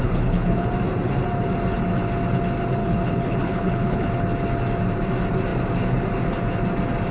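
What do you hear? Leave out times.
JCB backhoe loader's diesel engine running steadily, heard from the cab.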